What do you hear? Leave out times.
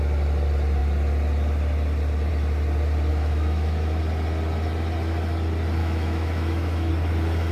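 Hino 500 truck's diesel engine pulling at low revs up a steep hairpin climb, a steady low drone that grows a little louder as the truck comes close.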